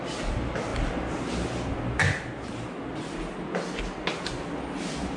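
A wall light switch clicking off about two seconds in. Around it are steady room hiss, a few smaller clicks and knocks, and a dull thump at the end.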